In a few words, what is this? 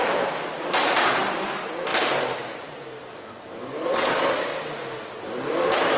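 car engine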